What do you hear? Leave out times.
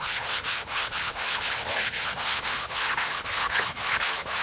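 Hand sanding a spackle-coated foam model-airplane wing with a sanding sponge: rapid back-and-forth scrubbing strokes.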